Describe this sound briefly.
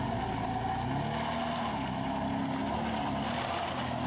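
Car driving: steady engine and road noise heard from inside a moving car.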